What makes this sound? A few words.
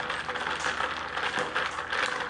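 ice in glass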